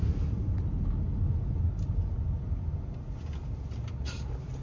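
Steady low rumble of a car's engine and road noise heard from inside the cabin, easing off a little after about three seconds as the car slows for a traffic signal.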